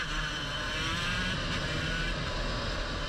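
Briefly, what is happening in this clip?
Racing kart engine at full throttle, its pitch climbing as the kart accelerates and dropping off each time it slows for a corner, over and over. Tyre and wind noise from the moving kart run underneath.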